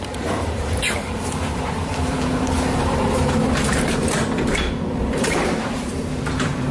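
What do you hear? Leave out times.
Knocks and rustles of a handheld camera being carried, with a door opening into the garage, over a steady low hum.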